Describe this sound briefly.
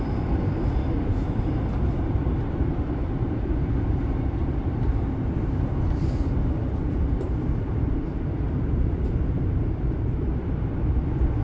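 Seoul Subway Line 9 train heard from inside the car running through a tunnel: a steady rumble of wheels on rail.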